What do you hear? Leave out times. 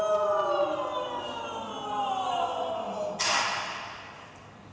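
A ring-modulated voice sliding slowly downward in a long glissando, sounding like several voices moving at once.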